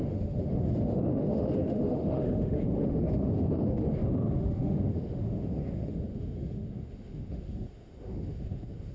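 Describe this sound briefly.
Wind buffeting a bicycle-mounted camera's microphone together with tyre rumble over paving stones while riding.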